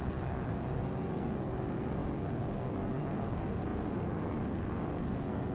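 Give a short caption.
Aprilia Tuono V4 1100 Factory's V4 engine pulling hard at high revs.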